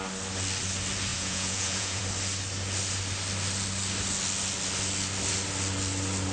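Single-engine turboprop plane under takeoff power on its runway roll, a steady propeller and engine drone with a rushing hiss over it.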